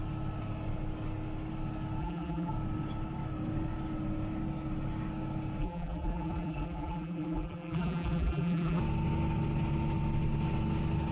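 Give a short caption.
Tractor engine running steadily, heard from inside the cab while pulling a fertiliser spreader across a field.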